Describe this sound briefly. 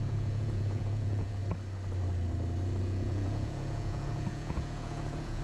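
Side-by-side UTV engine running under way on a dirt trail.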